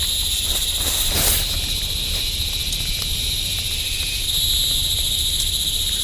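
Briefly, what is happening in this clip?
A steady, high chorus of insects, with a few sharp clicks and light rustling from tent poles and tent fabric being handled.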